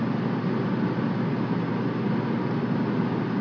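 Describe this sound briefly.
Steady, even hum of distant road traffic.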